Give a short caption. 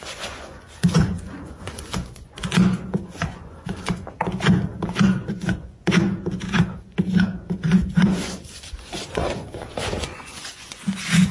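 Hoof-trimming tools cutting and paring a horse's hoof: an irregular series of crisp cuts and scrapes.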